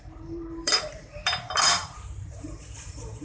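Metal-on-metal clinks from a metal lathe's three-jaw chuck being tightened with its chuck key on a small steel bolt: a brief scrape, then two sharp clinks with a short ring about a second apart.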